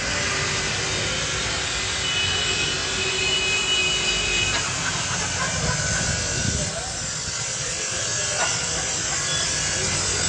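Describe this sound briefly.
Indistinct background voices over a steady low engine rumble.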